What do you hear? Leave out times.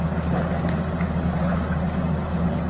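Tata Hitachi crawler excavator's diesel engine running steadily under load while the bucket digs rocky ground.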